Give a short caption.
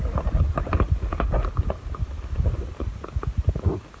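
Handling noise from a hammock's fabric and a jacket rustling and knocking against a handheld phone as the hammock is pulled closed around her.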